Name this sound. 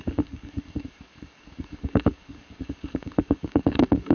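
handling noise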